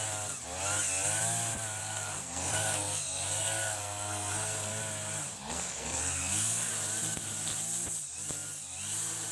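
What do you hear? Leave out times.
Backpack brush cutter's 40cc-class two-stroke engine running hard while cutting tall grass, its pitch dipping and recovering over and over as the cutting head swings into the grass and out again.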